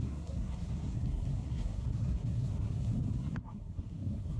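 Small aluminium boat underway at trolling speed: a steady low rumble of the outboard motor mixed with water washing along the hull. The higher hiss drops away abruptly about three and a half seconds in.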